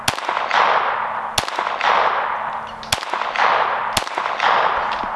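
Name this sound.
pistol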